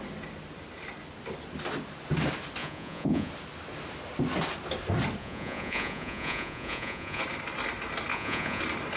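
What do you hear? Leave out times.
Hand brace turning an auger bit to bore through a wooden lathe part: a long run of rapid, irregular clicks and creaks as the bit cuts and lifts shavings, with a few louder knocks.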